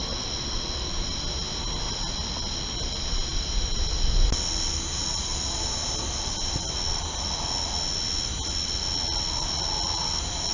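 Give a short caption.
Night insect chorus, a steady high trilling at several pitches at once.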